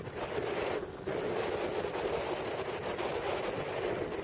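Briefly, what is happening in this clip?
An open vehicle driving along a rough road: engine and road noise, with wind buffeting the microphone.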